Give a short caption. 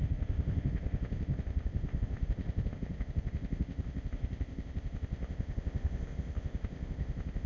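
Suzuki GS500's parallel-twin engine through a Dominator GP I aftermarket exhaust.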